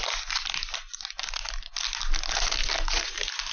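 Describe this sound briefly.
A foil trading-card pack of Panini Select basketball cards being torn open, its wrapper crinkling in several rustling bursts.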